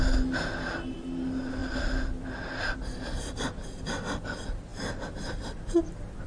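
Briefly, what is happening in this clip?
A frightened woman breathing heavily.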